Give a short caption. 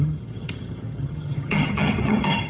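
Kitchen cooking clatter: a fork, a frying pan on a gas stove and a ceramic plate clinking and knocking, over a steady low hum.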